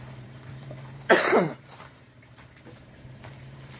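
A single loud cough about a second in, dropping in pitch as it ends, over a steady low hum.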